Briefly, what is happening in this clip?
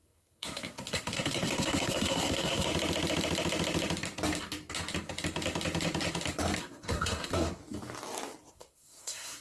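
Industrial straight-stitch sewing machine sewing a seam with a short stitch.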